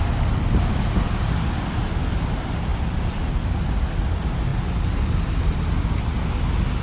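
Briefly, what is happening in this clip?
Steady road traffic noise, a continuous low rumble of passing cars.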